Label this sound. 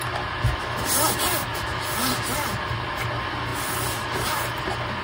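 paper towel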